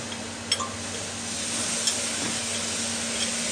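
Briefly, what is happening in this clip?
Travelator drive machinery running with a steady hum.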